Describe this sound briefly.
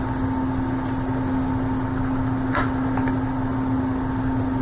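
Light clicks of cardboard wargame counters being set down on a mounted map board over a steady low hum.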